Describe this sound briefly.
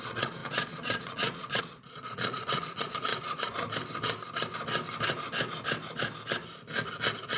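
Jeweler's saw cutting through thin metal sheet, piercing out the background of an engraved pendant design.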